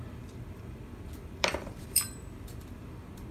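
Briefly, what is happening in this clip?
Small metal clicks and clinks of steel screws being handled and set into a steel Sandvik Coromant Capto clamping unit by hand.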